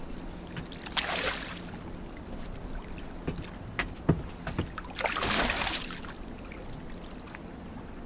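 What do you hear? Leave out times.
Wind on the microphone and water slopping against a small open boat's hull.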